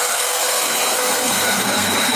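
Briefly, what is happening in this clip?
Drill press with a Forstner bit boring into a plywood disc held in a jig.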